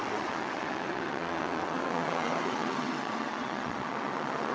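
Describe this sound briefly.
Road traffic noise.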